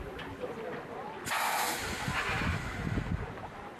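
A sharp hiss of compressed air from a standing red Jungfraubahn electric train, about one and a half seconds in and lasting about half a second. Voices murmur in the background.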